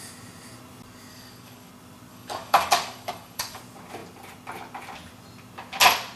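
Plastic clicks and knocks from the top engine cover of a Poulan Pro chainsaw as it is worked loose and lifted off. A quick cluster of sharp clicks comes about two and a half seconds in, and a single louder knock near the end.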